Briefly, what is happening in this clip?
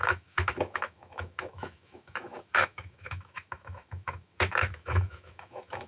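A saw chain and guide bar being handled and fitted to a Makita UC4041A electric chainsaw by hand.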